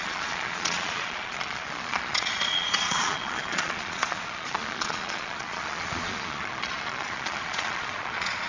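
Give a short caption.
Hockey practice on ice: skate blades scraping and carving, with scattered knocks of sticks and pucks over a steady hiss. There are a few brief high chirps.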